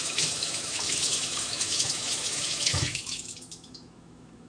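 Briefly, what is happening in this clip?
Kitchen faucet running, water splashing over apples held in the stream and into a stainless steel sink.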